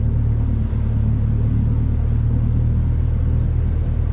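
A motor running steadily at constant speed: a loud, low, unchanging drone.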